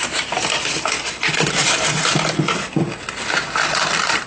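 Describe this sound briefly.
Paper being folded and creased by hand: irregular rustling and crinkling with many small clicks.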